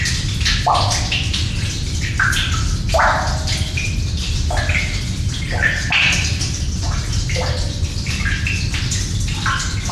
Palysiu pond, Lithuania, in the well
some well at the pond. small omni mics inside
Utenos apskritis, Lietuva, 26 April 2020